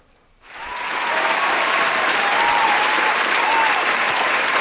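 Canned studio-audience applause with some cheering. It swells in about a second in after a brief silence, then holds steady.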